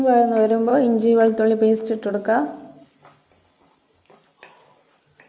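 A voice speaks for about two and a half seconds, then a wooden spatula scrapes and stirs spiced masala frying in oil in a non-stick pan, with a light sizzle.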